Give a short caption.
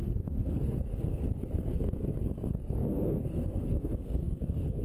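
Wind buffeting an action camera's microphone during a fast ski descent, with skis running over snow; a steady, uneven, low-pitched rush.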